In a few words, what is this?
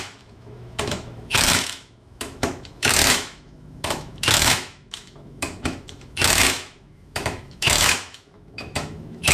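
power tool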